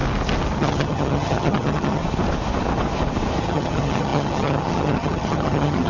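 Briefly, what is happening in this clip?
Strong wind buffeting a microphone held out of the side of an express train's passenger coach running at speed, over the steady running noise of the train, with faint rapid ticks and clacks from the wheels on the track.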